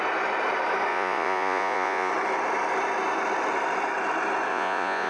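Large-scale model Railion diesel locomotive's sound unit playing a steady diesel engine running sound as the model runs along the track.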